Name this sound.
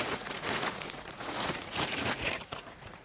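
packaging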